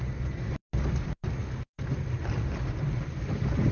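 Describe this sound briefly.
A car driving over a rough dirt track, heard from inside the cabin: a steady low rumble of engine and road noise.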